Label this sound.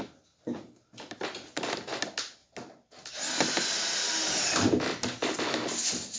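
drill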